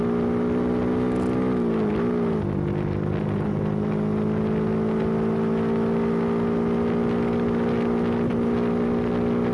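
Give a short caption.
Motorcycle engine running under way.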